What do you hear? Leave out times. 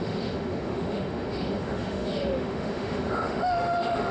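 Birds chirping and calling at dawn: short chirps and quick falling whistles scattered through.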